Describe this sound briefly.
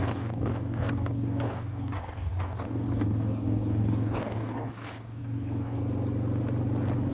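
Kawasaki Vulcan 1600 Mean Streak's V-twin engine running under way, its note dropping out and resuming several times as the bike shifts and changes throttle, with gusts of wind noise on the microphone.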